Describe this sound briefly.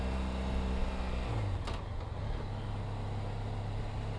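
Motorcycle engine running at low town-riding speeds, heard on board the bike: a steady low engine note that rises and falls gently with the throttle.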